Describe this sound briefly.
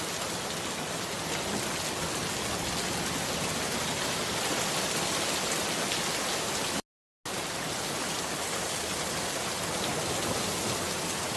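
Steady rain-like hiss that stays even throughout.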